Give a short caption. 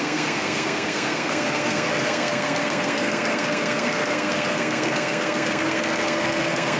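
Offset printing presses running: a steady, loud mechanical din with high whines.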